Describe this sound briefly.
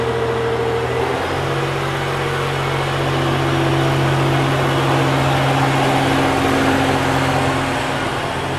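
JR Hokkaido H100 diesel-electric railcar moving off.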